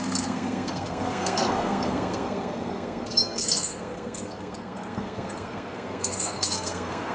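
Metal V-band clamps clinking and jangling as they are handled, in several short bursts, over a steady low hum.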